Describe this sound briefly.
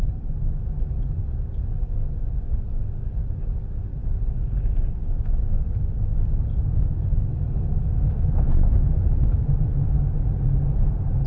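Road noise inside a moving car's cabin: a steady low rumble from the tyres on a dirt road and the engine.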